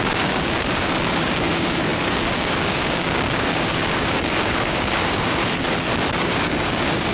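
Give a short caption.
Motorboat running at speed, its engine a steady drone under heavy wind buffeting on the microphone and rushing water, loud and unbroken throughout.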